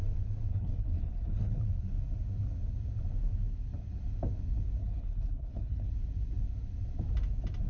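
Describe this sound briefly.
Steady low rumble of a moving passenger train heard from inside the carriage, with a few faint clicks and rattles scattered through it.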